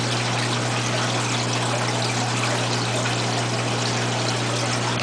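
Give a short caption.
Aquarium water trickling steadily over a constant low hum, as from a running tank filter.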